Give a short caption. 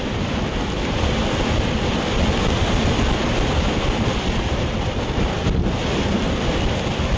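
Heavy rain and strong wind, with the wind buffeting the microphone: a steady, loud rush of noise.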